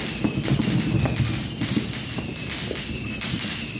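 New Year's fireworks and firecrackers going off all around in a dense, irregular barrage of pops and bangs, with faint high whistles that slide slowly down in pitch.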